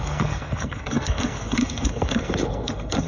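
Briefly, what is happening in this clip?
Ratchet screwdriver clicking in quick, irregular runs as a screw is turned in by hand, with light handling knocks.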